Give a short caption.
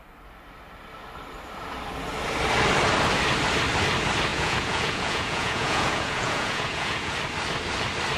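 OUIGO double-deck TGV high-speed train passing close beneath.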